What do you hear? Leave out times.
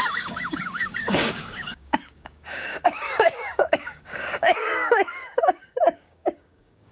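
A person making short non-word vocal sounds, like coughs and laughs, broken by brief pauses.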